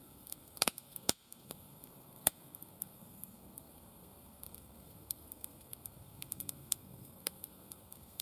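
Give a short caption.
Wood campfire crackling.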